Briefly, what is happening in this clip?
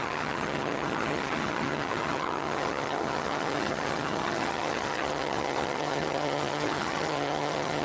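A load of sugar beets rumbling out of a truck box into a beet piler, with a steady rush of tumbling beets and machinery.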